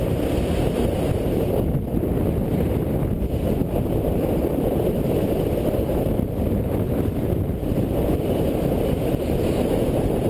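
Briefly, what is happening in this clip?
Steady rush of wind over a moving action camera while a snowboard slides downhill on packed snow.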